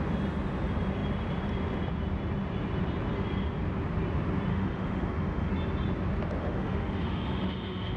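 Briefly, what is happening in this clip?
WAP-4 electric locomotive with its pantograph raised, its blowers and transformer running with a steady low hum.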